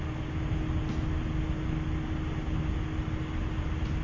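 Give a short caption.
Helicopter cabin noise in flight: the engine and rotor drone steadily, with a low hum running under it.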